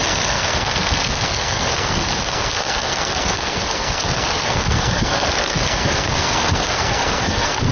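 Wings of a large flock of pigeons flapping as they take off en masse from a transport truck, a dense, steady crackle of wingbeats, with birds passing close by.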